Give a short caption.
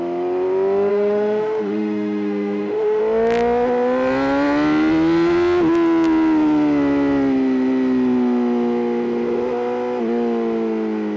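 BMW S1000RR inline-four engine and exhaust, revving up and falling back again and again under acceleration and deceleration, its pitch rising and dropping in long sweeps.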